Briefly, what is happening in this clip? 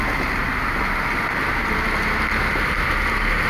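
Wind buffeting the camera microphone, a steady rushing noise with an uneven low rumble, over outdoor street noise, with a few faint ticks.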